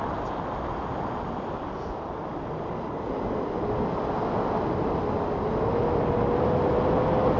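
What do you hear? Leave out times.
Wind rushing over an action camera's microphone during a paragliding flight.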